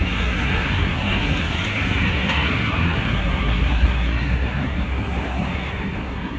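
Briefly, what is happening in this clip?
Road traffic.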